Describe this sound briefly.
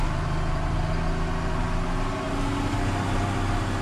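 John Deere 6930 tractor's six-cylinder diesel engine running steadily under load, pulling a Väderstad Cultus cultivator.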